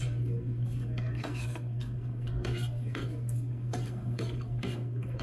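A metal spoon clinking and scraping against a plate as it scoops up kimchi fried rice, a dozen or so short irregular strokes.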